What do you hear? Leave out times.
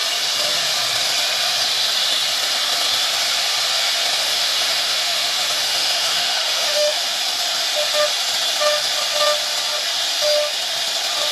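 CNC router spindle carving a relief pattern into a wooden panel: the steady, hissing whine of the spinning bit cutting the wood.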